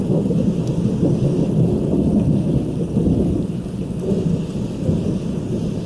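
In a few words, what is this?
thunder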